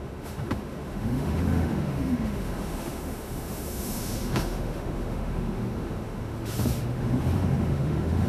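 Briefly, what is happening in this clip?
Car engine and road noise heard from inside the cabin as the car moves off into a roundabout.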